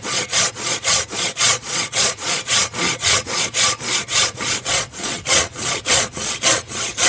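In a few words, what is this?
handsaw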